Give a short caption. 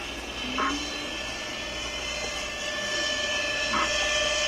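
Model helicopter's O.S. 61 two-stroke glow engine and rotors running in flight. The engine note slides up and down as it manoeuvres, with a few short clicks.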